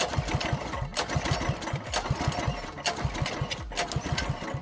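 Small mini-bike engine being cranked over by its recoil pull-start, about one pull a second, each pull spinning it through a quick series of compression pulses that die away without firing. The spark plug is not connected, so it gets no spark.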